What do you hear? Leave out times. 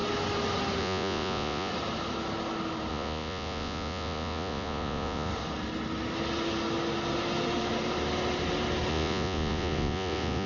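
Volvo heavy truck's diesel engine running as it hauls a loaded double-trailer coal road train.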